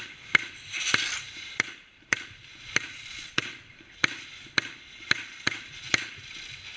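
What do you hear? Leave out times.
Fireworks going off on the ground close by.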